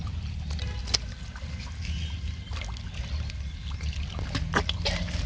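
Bare hands digging in wet mud and gripping a fish: scattered short wet squelches and clicks over a steady low rumble.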